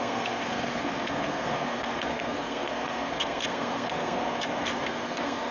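Small, irregular clicks, two or three a second, from a baby squirrel suckling milk from a syringe, over a steady low hiss.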